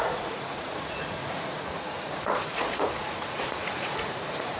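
Schnauzer whining briefly at the start, then a few sharp knocks as it tugs and wrestles with a stuffed toy, the loudest near the end.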